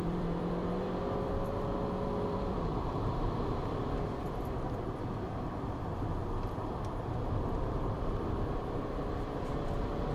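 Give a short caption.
Audi A3 1.4 TFSI four-cylinder turbo petrol engine pulling under acceleration, with road and wind hiss, first heard from outside the car.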